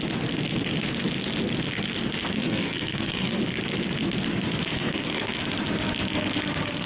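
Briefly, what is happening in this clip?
Steady heavy rain with many close drop ticks.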